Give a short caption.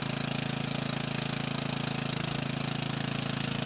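Huskee 12 HP lawn tractor's engine running.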